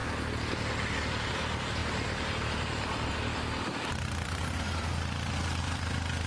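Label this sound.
engine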